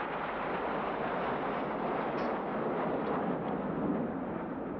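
Jet noise from a formation of nine BAE Hawk T1 jets passing overhead, their Rolls-Royce Adour turbofans making a loud, steady rushing sound.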